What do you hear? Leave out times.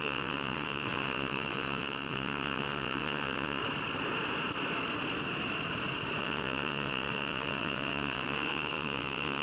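Boucher petrol blow torch burning steadily: an even, loud rushing hiss with a constant high-pitched note running through it.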